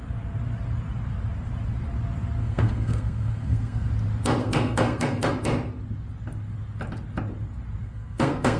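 Two quick runs of hand-struck knocks on metal car parts, six or seven rapid strikes about four seconds in and four more about eight seconds in, like something being beaten loose without a hammer. A steady low hum runs underneath.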